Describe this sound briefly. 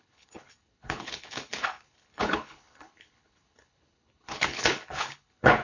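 A dog giving about half a dozen short barks and whines, with quiet gaps between them.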